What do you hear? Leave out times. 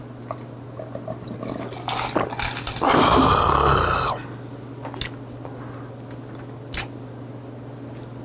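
Close-up eating and drinking sounds: a sip of highball.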